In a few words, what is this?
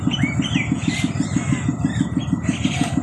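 engine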